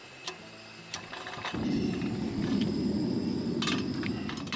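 Portable gas camp stove being lit: two sharp clicks, then the burner catches and burns with a steady low rush of flame. A few more clicks come near the end as the kettle goes onto the grate.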